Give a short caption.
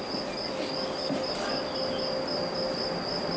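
Cricket chirping outdoors: a steady, evenly pulsing high chirp that goes on throughout.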